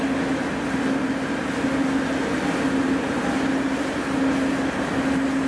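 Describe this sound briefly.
Steady drone of the car ferry Kitakami's machinery, a constant low hum under a wash of noise, as the ship manoeuvres away from the quay.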